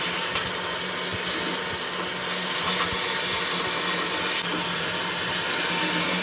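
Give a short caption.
Bandsaw running with a steady motor hum, its blade cutting through small blocks of wood.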